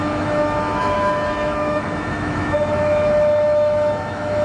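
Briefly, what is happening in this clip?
Three-spindle woodworking CNC router milling a curved wooden panel with its tilted rotary spindle: a steady electric spindle whine over the rasp of the cutter in the wood.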